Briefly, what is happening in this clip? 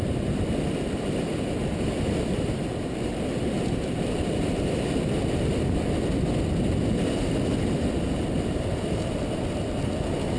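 Wind buffeting the microphone of a camera on a bicycle speeding downhill.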